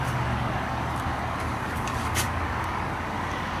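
Steady low hum of an idling vehicle engine, with a few faint small ticks from fingers picking at the adhesive backing on the cover's snaps.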